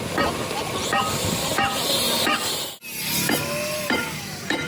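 Hammer blows on metal at an even pace, about one every 0.7 seconds, each ringing briefly, over steady background noise. The sound breaks off for an instant about three seconds in, then the blows go on at the same pace.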